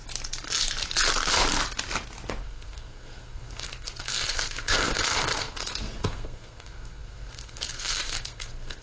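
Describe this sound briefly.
Foil trading-card packs (Panini Prizm retail packs) being torn open one after another.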